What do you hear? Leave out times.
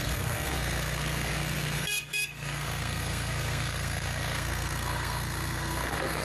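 Suzuki GS150 motorcycle riding along with a steady engine and wind rumble.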